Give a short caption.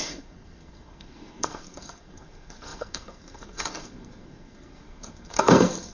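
Hands handling small cups hung on twine and objects on a newspaper-covered shelf: faint rustles and light clicks.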